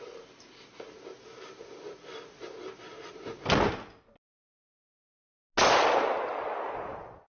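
A sharp crack a little under four seconds in, then, after two seconds of dead silence, a loud pistol shot whose noisy tail dies away over about a second and a half and cuts off abruptly.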